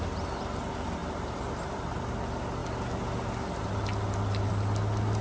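Engine of a grass-cutting machine running steadily; about four seconds in its hum drops slightly in pitch and grows a little louder.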